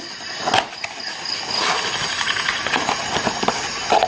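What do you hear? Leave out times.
Cardboard box and plastic packaging being handled and opened by hand: rustling and scraping, with frequent small knocks and clicks.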